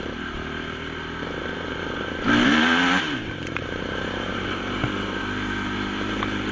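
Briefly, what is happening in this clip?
Honda TRX450 quad's single-cylinder four-stroke engine running as it is ridden, heard from on board.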